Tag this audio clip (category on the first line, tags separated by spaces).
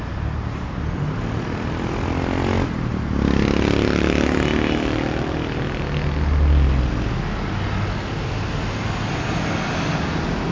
Soundscapes > Urban
soundscape engines honking horn traffic jeepney Philippines atmosphere highway motorcycle cars field-recording road vehicles trucks engine Santo-Tomas voices ambience motorcycles suburban car people